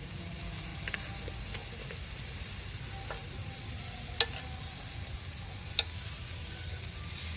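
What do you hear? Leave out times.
Chopsticks working among chicken pieces in a metal pot, with a few sharp clicks as they knock against the pot.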